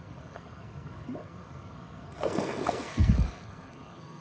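Shallow river water flowing steadily over gravel. About two and a half seconds in, a splash and slosh of water with a couple of dull thumps as a chum salmon is handled in the shallows.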